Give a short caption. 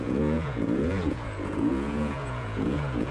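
Dirt bike engine revving up and down over and over.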